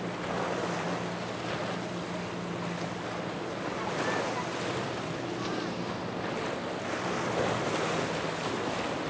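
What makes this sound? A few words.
boat engine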